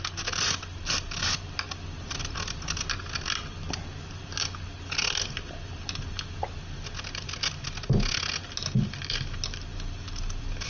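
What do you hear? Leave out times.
Scattered clicks, scrapes and rustles of hands-on work at a bathtub and wall framing, over a steady low hum.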